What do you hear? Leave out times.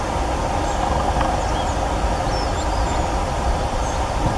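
Outdoor ambience: a steady hiss over a low rumble, with faint, short high chirps scattered throughout.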